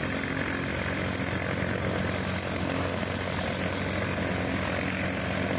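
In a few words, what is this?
aircraft engine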